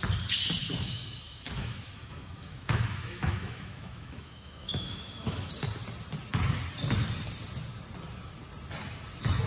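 Basketball being dribbled on a hardwood gym floor: irregular thuds, some a fraction of a second apart and some with longer gaps, mixed with many short, high sneaker squeaks. The sound echoes in a large hall.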